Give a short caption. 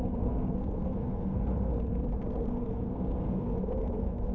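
Steady loud rumble of a gravel bike descending at speed: wind buffeting the microphone over the hum of 40 mm tubeless tyres rolling on gravel, with faint scattered ticks of small stones.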